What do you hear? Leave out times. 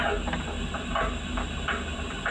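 Irregular light metallic clicks and knocks of hand work on a solar panel's frame: corner brackets and small screws being handled and screwed on by hand.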